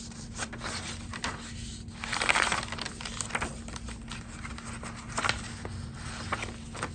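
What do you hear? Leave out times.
Pages of a handmade junk journal turned one after another by hand: irregular paper rustles and swishes from mixed paper and card pages, including a crumpled kraft-paper leaf.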